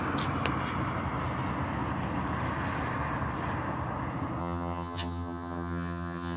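Road traffic: the noise of a passing vehicle slowly fades away, with a brief sharp click about five seconds in.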